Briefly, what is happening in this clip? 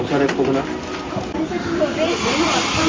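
Indistinct chatter of several people talking at once in a busy shop.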